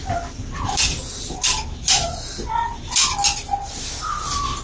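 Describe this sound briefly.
Grooming scissors snipping through a dog's curly coat.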